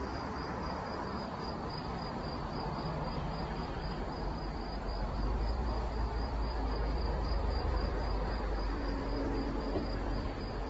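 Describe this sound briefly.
An insect chirping in a steady, rapid, high-pitched pulsing trill, faint.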